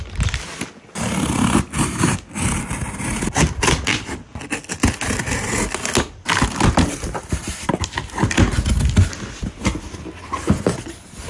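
A knife cutting open the plastic wrap of a shipping box, then plastic crinkling and tearing and the cardboard box being opened, with irregular scrapes and knocks of cardboard.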